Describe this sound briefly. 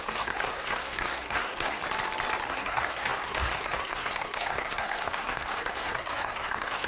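Theatre audience applauding steadily.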